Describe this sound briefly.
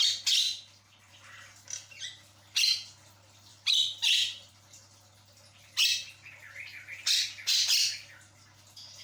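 Javan myna (jalak kebo) calling.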